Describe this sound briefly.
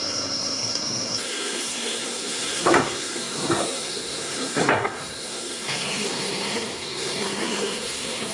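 Table saw running and ripping wooden strips along its fence, the blade cutting steadily through the wood over a steady motor hum.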